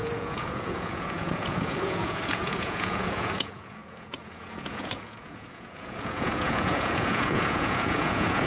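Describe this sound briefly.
Bicycle ride recorded from the moving bike: a steady rush of rolling and wind noise on the microphone.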